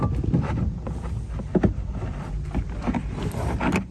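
Scattered knocks and rustles of hands working inside a plastic rear trim panel, fastening cable ties around a wiring harness, over a steady low rumble.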